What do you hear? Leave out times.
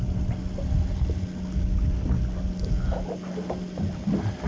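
A boat's engine humming steadily over a low rumble.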